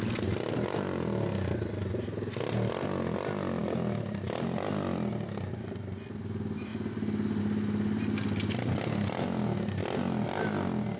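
SSR 125cc pit bike's single-cylinder four-stroke engine, kick-started and catching within about a second. It then runs and is blipped on the throttle several times, rising and falling in pitch.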